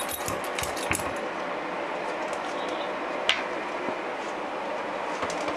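Puppies wrestling on a hard floor: scattered small clicks and taps, with one sharper click about three and a half seconds in, over steady background noise.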